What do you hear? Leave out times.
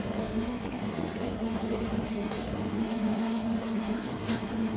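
Steady machine hum of an open refrigerated display case: one strong low tone with fainter higher tones over a constant whir, and a few faint clicks.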